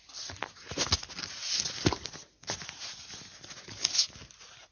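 Rustling and bumping close to the phone's microphone as the phone and the book's pages are handled, with irregular sharp clicks, stopping about four and a half seconds in.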